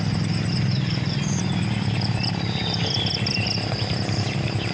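Rural outdoor ambience: insects trilling steadily on one high note, with a run of short high chirps around the middle, over a faint low hum.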